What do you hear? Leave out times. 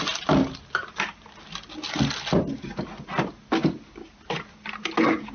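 Medicine boxes, bottles and packets being set and dropped into a wooden crate: a series of knocks and thuds.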